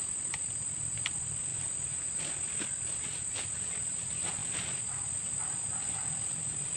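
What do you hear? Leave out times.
Insects drone in a steady, high-pitched chorus, with a thinner high tone that comes and goes.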